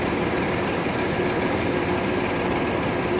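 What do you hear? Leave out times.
1977 GMC motorhome's Oldsmobile V8 idling steadily with the dash air conditioning running during a refrigerant recharge, with a faint steady whine over the engine.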